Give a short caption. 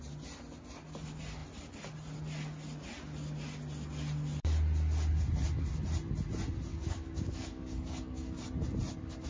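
A Kärcher pressure washer spraying degreaser foam onto car floor carpet.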